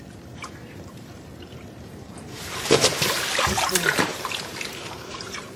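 Bathwater in a bathtub sloshing and splashing as a person moves in it, loudest from about three seconds in. Before and after, there is faint dripping and trickling.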